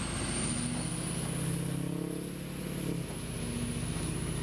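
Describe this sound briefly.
Pickup truck engine pulling away and accelerating while towing a loaded flatbed car trailer, its pitch stepping up and changing a couple of times, with a thin high whine rising slowly.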